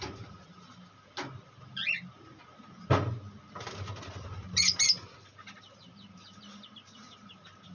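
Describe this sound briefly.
Small caged parrots give short, high chirps and squeaks several times. A few sharp knocks and rattles come from the wire-mesh cage as a hand reaches in with a piece of corn cob.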